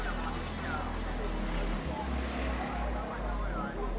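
Busy street crowd with scattered voices, over a low rumble and a motor scooter's engine running nearby for the first couple of seconds.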